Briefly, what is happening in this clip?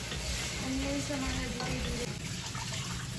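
Kitchen tap running into a stainless steel sink while dishes are washed by hand.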